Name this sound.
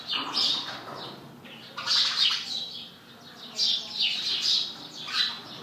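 sparrow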